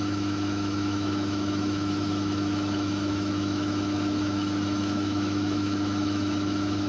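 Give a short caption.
Myford metal lathe running steadily while turning a bolt: a continuous hum from its electric motor and headstock drive, with one strong steady tone.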